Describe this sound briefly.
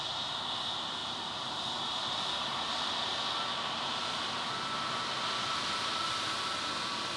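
Jet airliner engines running.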